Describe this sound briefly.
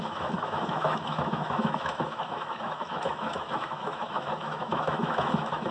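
Long spatula stirring a watery liquid soap mixture in a plastic bowl: a fast, steady run of sloshes and scrapes against the bowl.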